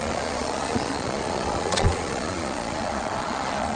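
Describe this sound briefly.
Boeing 737-900ER vacuum toilet flushing.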